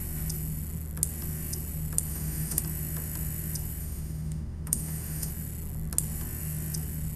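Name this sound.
relay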